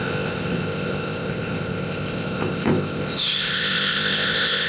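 CNC router running with a steady hum of several held tones. A sharp click comes a little under three seconds in, then a loud high hiss starts abruptly and holds as the spindle head lifts off the MDF and moves over to its tool-changer carousel.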